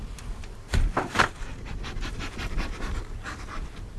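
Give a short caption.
Honeybees buzzing steadily around an opened hive, with a few sharp knocks as the hive covers are handled and two short runs of puffs from a bellows bee smoker.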